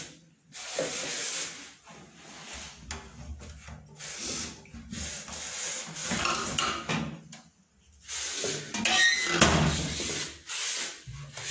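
Close, irregular rubbing and scraping noises in bursts of a second or two, with a short break about seven and a half seconds in.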